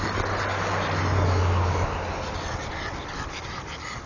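A pug growling while it play-fights with another small dog, a rough steady rumble that swells through the middle and eases off toward the end.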